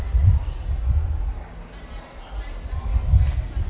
Centro, Feira de Santana - BA, Brasil - Centro de Cultura e Arte - CUCA
Centro de artes da UEFS
- Centro, Feira de Santana - Bahia, Brazil, 11 April 2014